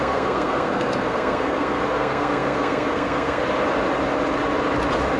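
Steady engine and road noise heard inside a car's cabin while driving at a constant speed, with a couple of faint ticks.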